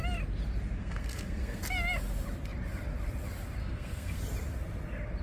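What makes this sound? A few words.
cat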